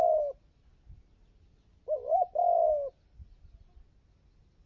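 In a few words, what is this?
dove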